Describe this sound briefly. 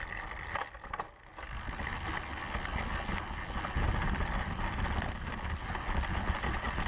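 Mountain bike riding along a dirt trail: knobby tyres rolling and the bike rattling over the rough ground, a steady loud noise that eases briefly a few times.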